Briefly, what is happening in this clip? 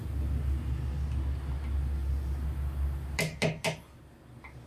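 Hammer striking a punch to stake a new rear axle nut on a Subaru WRX into the axle's groove, locking it after torquing.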